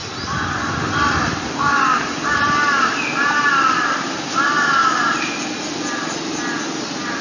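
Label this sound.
bird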